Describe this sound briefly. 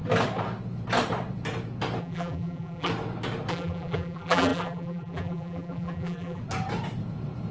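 Bally Flash Gordon pinball machine being played: flippers and playfield solenoids fire in irregular clusters of sharp clacks and knocks, over a steady low hum.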